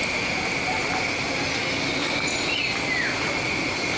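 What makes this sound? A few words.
bird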